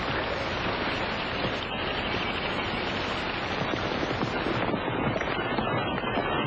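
Several horses galloping, a dense run of hoofbeats that stands out more clearly in the second half.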